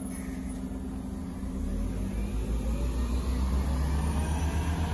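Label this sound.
bus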